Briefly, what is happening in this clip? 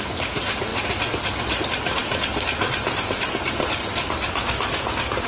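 Raw plantain slices frying in hot coconut oil in an iron kadai: a steady sizzle full of small crackles and pops. Over it comes the repeated scrape of a hand slicer as the plantain is pushed across its blade, dropping fresh slices into the oil.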